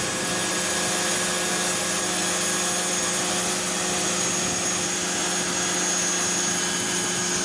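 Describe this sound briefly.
ASAP Beaver SS ultralight aircraft's engine and propeller running steadily at constant power, a loud even drone with a low hum over a wide rushing haze.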